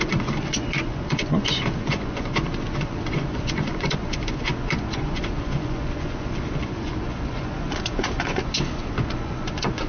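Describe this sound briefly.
Screwdriver backing out small screws from the dash's radio mounting bracket, with scattered light metal-and-plastic clicks and taps throughout, over a steady low hum.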